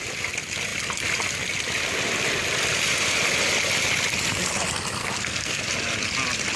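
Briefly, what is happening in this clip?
Water splashing and sloshing as men wade and work fish out of a bamboo fence trap by hand and basket, with voices talking.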